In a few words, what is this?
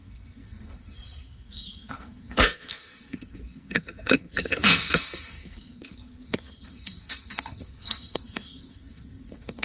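rifle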